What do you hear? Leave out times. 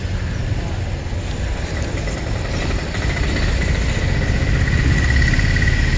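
Outdoor ambience.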